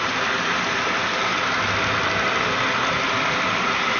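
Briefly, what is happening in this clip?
HO scale model trains running on a club layout, a steady hum and hiss with no break.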